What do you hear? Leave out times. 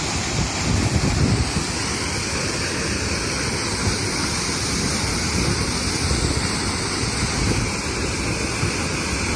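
Waterfall cascading over rock ledges into a pool.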